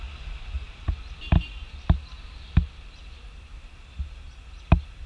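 About seven sharp knocks at an uneven walking pace: a GoPro Hero 4 camera jolting in its housing as it is carried on foot. Underneath is a steady low rumble of wind on the microphone and a faint steady high hiss.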